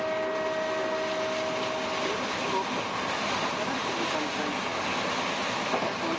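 A train horn holds a steady chord that stops a little over two seconds in, over the steady rumble and rail noise of an electric train running at speed.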